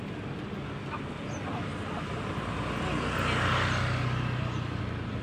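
An engine passing by: its noise swells to a peak about three and a half seconds in with a steady low hum, then fades, over faint background voices.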